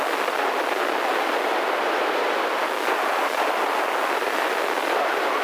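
Steady FM static hiss from a handheld amateur radio's speaker, tuned to the AO-91 satellite's downlink with no voice coming through.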